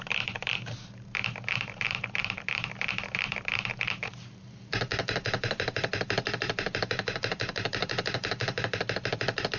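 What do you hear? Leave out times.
Custom mechanical keyboard being typed on.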